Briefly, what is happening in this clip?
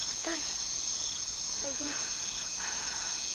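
Night chorus of crickets.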